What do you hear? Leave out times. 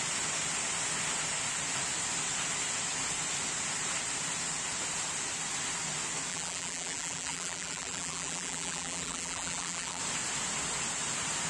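Heavy rain pouring steadily onto grass and paving, a dense, even hiss that stays constant throughout.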